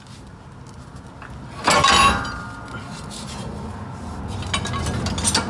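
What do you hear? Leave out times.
Irregular metal clinks, knocks and clanks of hand tools and parts being handled during work at a car's tie rod end and front suspension. A few are louder.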